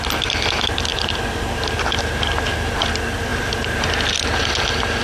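Scattered crunches and sharp clicks of climbing spurs biting into the wood of the spruce trunk as a climber works his way up it.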